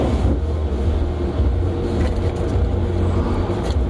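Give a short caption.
Automatic tunnel car wash heard from inside the car: water spray and soft-cloth brushes and curtains sweeping over the body and windshield, over a steady low rumble.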